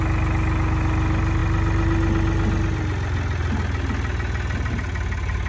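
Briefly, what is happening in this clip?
Ford 555A loader backhoe's 3.3-litre three-cylinder diesel engine running.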